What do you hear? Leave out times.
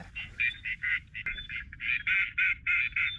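Ducks calling, a quacking chorus of rapid repeated calls.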